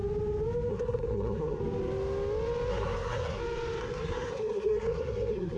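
Motor and propeller whine of a 7-inch FPV quadcopter (Emax Eco II 2806.5 motors, HQ 7x3.5x3 three-blade props) in fast flight. The pitch rises and dips with the throttle, heard over a low rushing noise.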